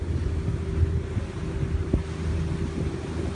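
Boat engine running at a steady speed as a low, even drone, with wind buffeting the microphone and water rushing past the hull.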